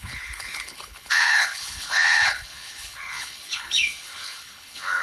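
A crow cawing: two loud caws close together about one and a half seconds in, a few fainter calls after, and another caw near the end.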